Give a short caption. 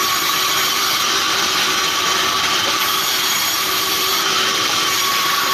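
Sawmill band saw running steadily while its blade rips boards that are pushed through by hand. It makes a constant hiss over a steady hum.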